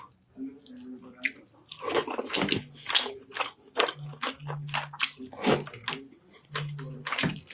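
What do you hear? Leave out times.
Close-miked mukbang eating sounds: wet chewing, lip smacking and squishing while eating baked sea bass with rice, in short irregular bursts.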